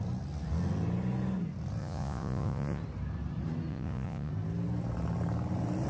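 Several demolition derby cars' engines revving hard and easing off again and again, their pitch rising and falling about once a second and overlapping.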